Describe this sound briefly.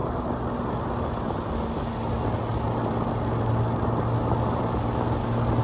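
Motorcycle ridden at around 100 km/h: wind rushing over the phone's microphone, with the engine's steady hum underneath.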